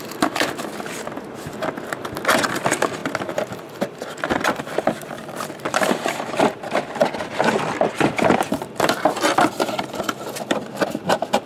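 Cardboard trading-card box being handled and unpacked: irregular scrapes, taps and rustles as the inner card boxes are slid out and set down on the table.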